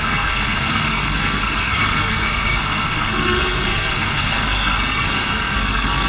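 Automatic CNC cutter grinder running: a steady machine hum with several steady whining tones over an even background noise.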